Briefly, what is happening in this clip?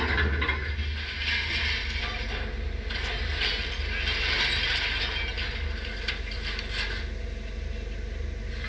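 Grab claw mechanism working.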